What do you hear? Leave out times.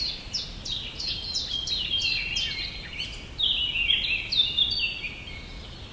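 Songbird singing.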